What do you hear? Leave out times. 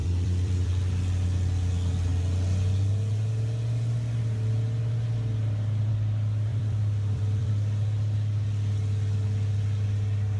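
Steady low drone of a vehicle winch pull: the Toyota FJ Cruiser's engine and front winch run under load, hauling a stuck Dodge pickup out of a mud pond on the cable.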